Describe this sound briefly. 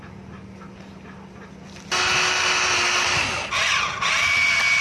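Small electric gear motors of a Huina radio-controlled toy excavator whining as it drives on its tracks and swings and moves its arm.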